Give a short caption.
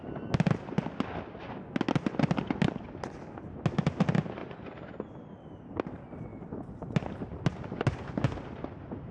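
Fireworks display.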